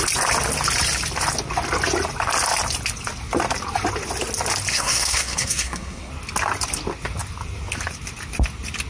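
Water splashing and trickling as a person bathes, poured over the body and running off onto wet ground. Near the end, several sharp knocks and scrapes come as a foot is scrubbed on a flat stone.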